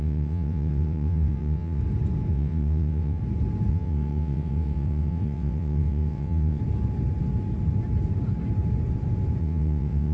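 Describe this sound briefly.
Cabin noise inside a Boeing 787-9 airliner in flight, heard from a window seat over the wing: a steady deep rumble of engines and airflow, with a faint steady whine above it.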